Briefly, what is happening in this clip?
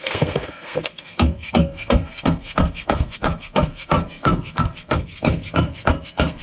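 Hammer blows on the steel stabilizer mount plate, driving it into line with the tractor's bolt holes.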